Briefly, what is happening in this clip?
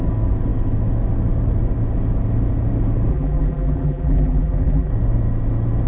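Steady low rumble of a moving car's engine and tyres heard from inside the cabin, with a faint steady whine above it.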